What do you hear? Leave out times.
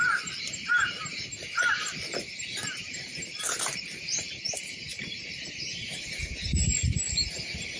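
Outdoor chorus of insects as a steady high hiss.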